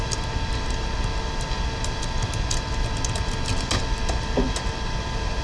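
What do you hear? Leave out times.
Typing on a computer keyboard: a string of irregular key clicks as a command is entered, over the computer's own faint steady whine.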